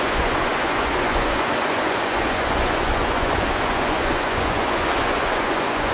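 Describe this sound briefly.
Steady rush of the Rio Grande's current flowing past.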